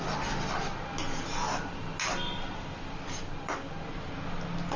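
A steel spoon stirring thick spinach gravy in a metal kadhai: soft scraping and rubbing, with a few sharp clinks of the spoon against the pan.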